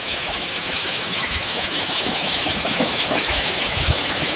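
Heavy rain pouring down in a steady, dense hiss. A few soft low thumps sound through it.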